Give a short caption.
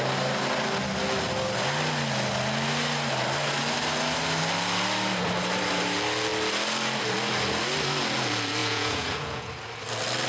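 Monster truck engine revving hard, its pitch climbing and falling again and again as the throttle is worked.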